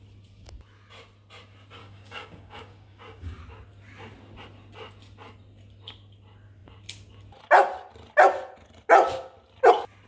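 Golden retriever panting in a steady rhythm of about three breaths a second, then breaking into a run of loud barks near the end.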